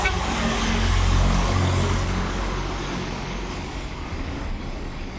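A car passing close by, its engine and tyre noise swelling to a peak about one and a half seconds in and then fading, over the steady hum of road traffic.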